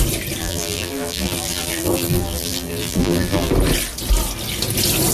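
Kitchen tap running into a stainless steel sink while a raw whole chicken is rinsed and rubbed under the stream. There are a few dull knocks a little past the middle.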